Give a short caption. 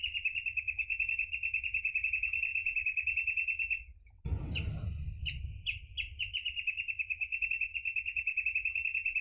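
Reed parrotbill singing.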